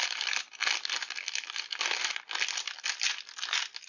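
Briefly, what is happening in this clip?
Plastic packaging of an instant noodle pack crinkling and tearing as it is opened and handled, with the noodle block's clear plastic tray and the inner packets crackling. It comes in irregular bursts with short pauses between them.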